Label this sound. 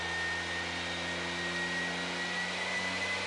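diesel truck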